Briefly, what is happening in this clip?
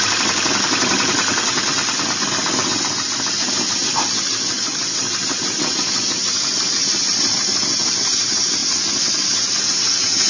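Steam hissing out of a homemade boiler's spring-loaded pressure relief valve, a check valve from an old air conditioner, as the pressure builds with the steam line closed. It vents in three surges that each cut off sharply as the valve reseats.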